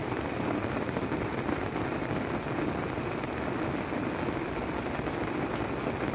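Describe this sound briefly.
Steady rainy-season (jangma) rain falling on wet garden leaves, an even, unbroken hiss of drops.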